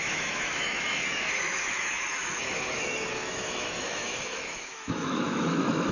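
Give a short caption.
Belt grinder driven by an angle-grinder motor running, sanding a wooden axe handle, its whine dipping in pitch as the wood is pressed to the belt.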